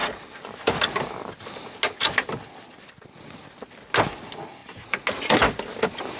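Plastic wiring-harness connectors being unplugged from the back of a factory GM radio: several sharp clicks and snaps at irregular spacing, with the rustle of the radio and wires being handled.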